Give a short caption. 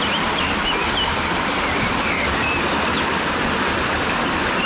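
Shallow rocky stream running steadily over stones, with small birds chirping and trilling above the rush of water.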